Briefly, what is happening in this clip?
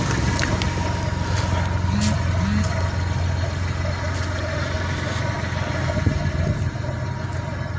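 Inside a moving car: steady low engine and road rumble.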